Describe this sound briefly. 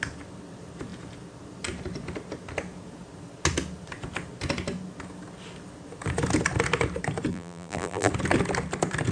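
Typing on a computer keyboard: fast runs of keystrokes alternate with slower stretches of scattered single keypresses and short pauses.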